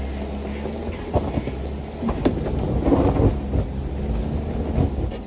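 Jeep Wrangler engine rumbling at low speed as it crawls over rock ledges, with tires grinding on stone and several sharp knocks as the wheels and underside meet the rocks.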